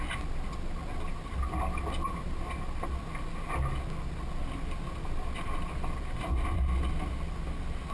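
Honda outboard motor running steadily at low speed, a low rumble with water noise around the hull, and a few light knocks on the deck, the loudest about one and a half and six and a half seconds in.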